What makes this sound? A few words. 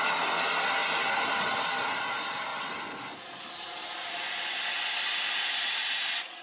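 steam locomotive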